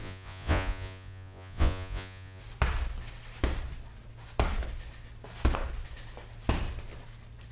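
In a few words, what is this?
punching bag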